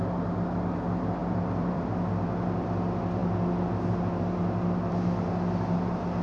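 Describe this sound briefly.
Steady hum inside a standing MTR M-Train electric multiple unit, its air-conditioning and onboard electrical equipment running while the doors are open at a platform: several low steady tones over an even rush of air.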